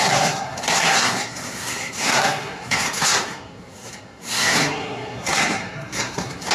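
Galvanized sheet-metal blades of a louvered volume damper being swung open and shut, scraping against the frame in a series of rasping strokes about once a second. The blade ends rub on the frame, which makes the damper hard to close.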